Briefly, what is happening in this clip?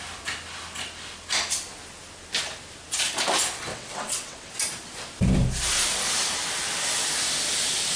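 Wallpaper being rubbed and smoothed onto a plaster wall by hand, with scattered light ticks.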